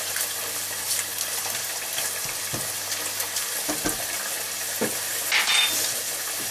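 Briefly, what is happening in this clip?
Sliced mushrooms, onion and garlic sizzling in a nonstick frying pan as white wine cooks off in it.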